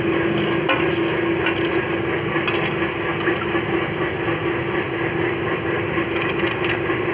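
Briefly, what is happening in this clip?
Steady hum and hiss, with a few sharp clicks of a knife against a steel plate as red onions are peeled and chopped.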